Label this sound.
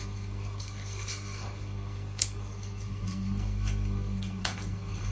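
scissors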